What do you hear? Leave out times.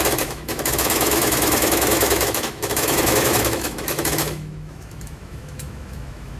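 Janome domestic sewing machine stitching through nylon webbing strap, a fast needle clatter.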